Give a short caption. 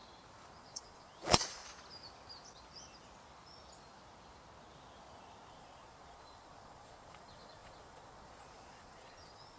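Golf driver striking a ball off the tee.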